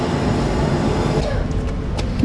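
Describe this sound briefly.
Steady outdoor background noise with no clear single source.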